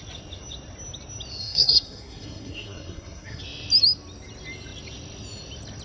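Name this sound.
red-winged blackbird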